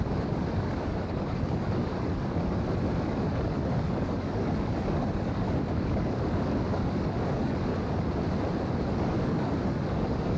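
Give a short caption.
Steady, loud wind rush on the microphone mixed with engine and road noise from a motorcycle cruising at highway speed.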